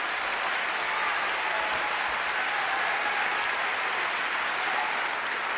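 A theatre audience applauding steadily.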